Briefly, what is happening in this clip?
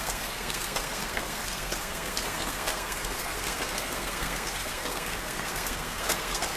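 Steady rain falling, an even hiss dotted with sharp taps of single drops.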